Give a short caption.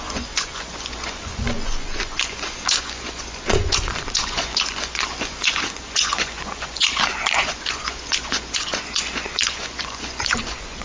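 Close-miked chewing and crunching of crispy fried chicken.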